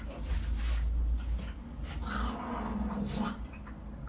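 A cat growling low and drawn out, for about a second, starting roughly two seconds in.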